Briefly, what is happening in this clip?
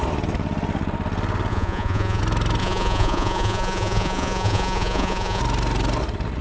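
A pit bike's small single-cylinder engine running throughout, its pitch rising and falling with the throttle as the bike is ridden through deep snow.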